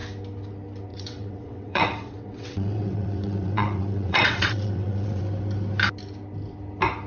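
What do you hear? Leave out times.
Small knife cutting and peeling quinces by hand: soft scrapes and small clicks over a low steady hum.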